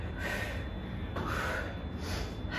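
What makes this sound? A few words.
breathing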